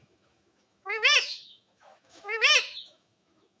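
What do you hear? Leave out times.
Rose-ringed (Indian ringneck) parakeet calling: a string of short, high chirps.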